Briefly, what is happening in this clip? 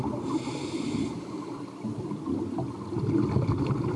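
A scuba diver breathing through an open-circuit regulator underwater.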